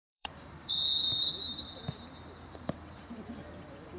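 Referee's whistle blown in one long blast for the second-half kick-off, loud at first and then trailing away, followed by two sharp knocks.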